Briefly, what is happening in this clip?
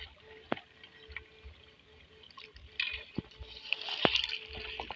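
Shallow muddy water sloshing and splashing as someone wades and gropes in it.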